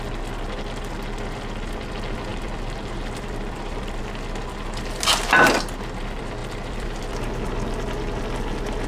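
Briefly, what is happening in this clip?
Food frying in a pan with a steady sizzle over a low hum. Utensils click and knock against the cookware now and then.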